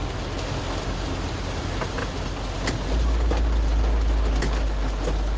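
Heavy rain pelting the roof and windshield of a VW Voyage, heard from inside the cabin, with a few sharp drips ticking on the body. About three seconds in, a steady low rumble comes up under the rain and holds.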